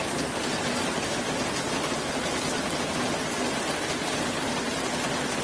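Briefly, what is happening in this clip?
Heavy rain pouring down in a steady, even rush, over running floodwater, with a faint low hum underneath.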